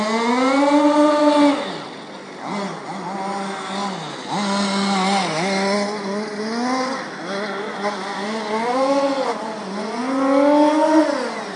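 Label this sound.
RC car engine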